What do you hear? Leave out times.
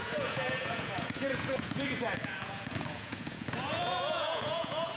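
Several basketballs being dribbled on a hardwood gym floor, a constant patter of overlapping bounces, with voices calling out over them.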